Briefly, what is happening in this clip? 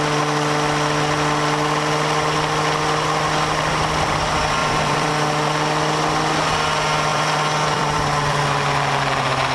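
Bambino go-kart engine, close to an onboard microphone, running at a steady high pitch.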